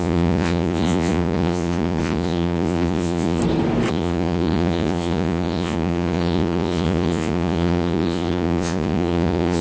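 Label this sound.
sandpaper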